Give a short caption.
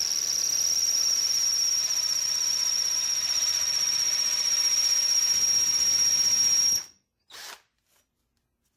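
Electric drill with a 1/4-inch bit cutting a shallow recess into an aluminum plate, so that an Allen bolt head will sit countersunk.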